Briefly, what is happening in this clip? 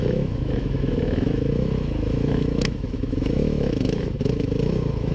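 Yamaha WR250F single-cylinder four-stroke dirt bike engine running through constant throttle changes on a rough trail, its pitch rising and falling. Clatter and knocks from the bike over rocks and ruts run through it.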